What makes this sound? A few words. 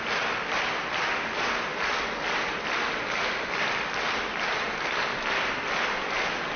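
audience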